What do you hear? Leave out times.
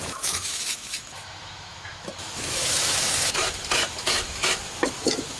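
Cooking sounds with clay pots.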